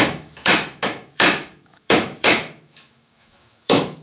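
Hammer blows on the wooden arm of a Windsor chair, driving it down onto the spindle tenons in a dry fit: eight sharp strikes, mostly in quick pairs about a third of a second apart.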